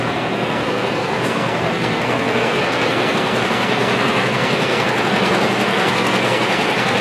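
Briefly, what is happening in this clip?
Antique John Deere two-cylinder tractor engine running hard under full load while pulling a weight-transfer sled, a steady loud chugging that holds for the whole pull.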